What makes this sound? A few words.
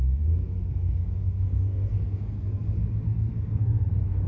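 car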